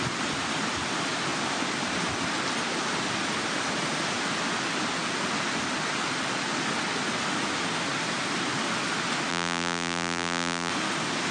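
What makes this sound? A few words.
stream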